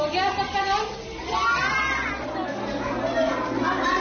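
Children's voices talking and calling out in a classroom, with a few short high-pitched phrases in the first half.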